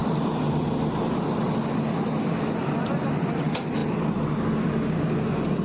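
Railway OHE tower car running along the track: a steady engine hum under a constant rumble and rush of noise.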